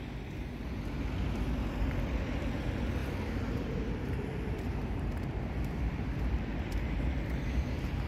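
Steady road traffic noise from cars driving by, with a low rumble underneath. It grows a little louder about a second in.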